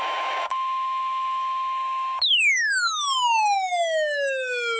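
Midland NOAA weather radio sounding a steady alert tone of about 1 kHz, the weather-radio warning tone sent in the weekly test, for about two and a half seconds. It is then followed by a louder falling pitch sweep, rich in overtones, that glides from high to low over about three and a half seconds.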